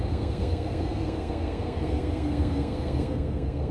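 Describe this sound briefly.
Athens Metro Line 1 electric train heard from inside the carriage as it pulls away and gathers speed.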